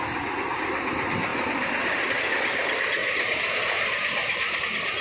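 Kamaz dump truck's diesel engine running steadily as the loaded truck crawls forward through mud. It grows louder to about halfway through, then eases off.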